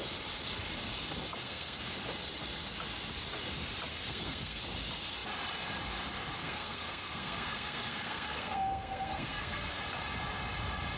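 Steam locomotive sounds: a steady rumble and hiss of steam. About halfway through, a sustained whistle-like tone of several notes comes in, breaks off briefly, and holds until near the end.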